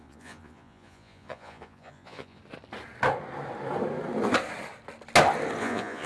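Skateboard wheels rolling on concrete, then a sharp pop of the tail. Roughly a second later comes a loud slap as the board lands off a stair set, and the wheels roll on.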